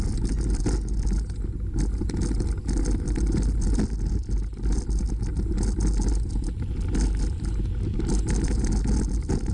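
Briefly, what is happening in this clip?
Steady low rumble of wind buffeting a bicycle-mounted camera's microphone, mixed with tyres rolling over a dirt and gravel trail while riding.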